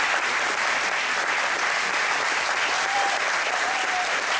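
Audience applauding steadily, with a faint call or two from the crowd about three seconds in.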